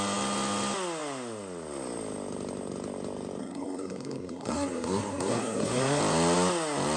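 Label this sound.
chainsaw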